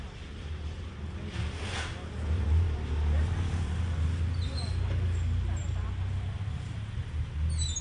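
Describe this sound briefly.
Street-market background noise: a steady low rumble with a few short knocks and clatters, and faint voices behind.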